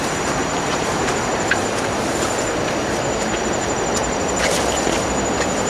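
An insect trilling steadily at a high pitch, in rapid even pulses, over a steady hiss of outdoor background noise, with a few brief chirps, one a little under two seconds in.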